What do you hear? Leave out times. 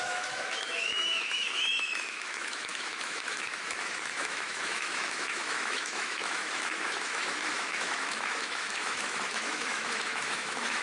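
Audience applauding steadily after a live band finishes.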